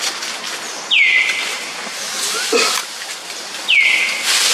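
Two short high bird chirps, each sliding down in pitch, about a second in and about four seconds in, with a sharp click near three seconds.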